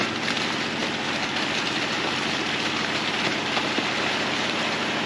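Ramvac HX12 hydro-excavation vac truck running steadily with its PTO-driven blower engaged, a dense rattling mechanical noise, while its debris tank dumps mud slurry.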